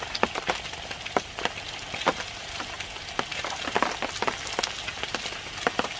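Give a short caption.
Potatoes and sausage frying in a pan over a spirit burner: a steady sizzle full of crackles and pops.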